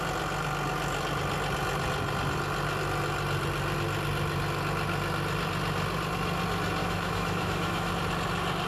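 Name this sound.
tractor engine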